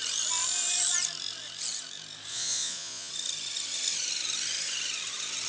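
The electric motors of radio-controlled scale crawler trucks whining as they climb a dirt trail. About a third of half a second in, a high whine rises sharply and holds, then cuts off after about a second and a half. A fainter wavering whine follows.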